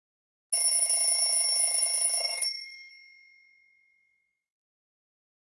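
Nokia C3-00 stock clock-alert/message tone: a rapid bell-like ringing that starts about half a second in, lasts about two seconds, then rings out and fades.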